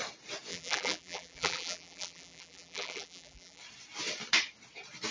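A small dog chewing and tugging at a piece of crumpled gold foil, the foil crinkling in irregular crackles, with one louder crackle about four and a half seconds in.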